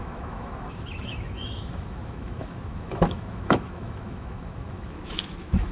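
A car door being opened and shut: two sharp latch clicks half a second apart about halfway through, then a dull thump of the door closing about five and a half seconds in, followed by brief rustling, over a steady low outdoor rumble.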